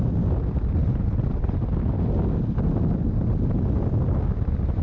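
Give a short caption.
Airflow buffeting the microphone of a camera mounted on a hang glider in flight: a steady, loud low rumble of wind noise.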